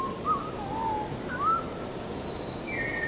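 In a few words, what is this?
songbird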